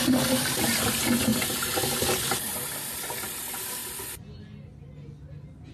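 Kitchen tap running into a plastic tub of hot air-fried eggs in a stainless steel sink, cooling them, with a few light knocks in the first half. The water stops abruptly about four seconds in, leaving quiet room sound.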